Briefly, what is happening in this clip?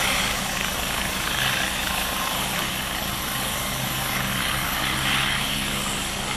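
Westland Wasp helicopter's turbine and rotor running as it flies in low and comes down to land on grass.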